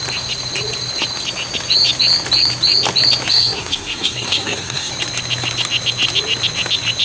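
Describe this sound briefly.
Strawberry poison dart frogs (Oophaga pumilio) calling in long trains of rapid chirps.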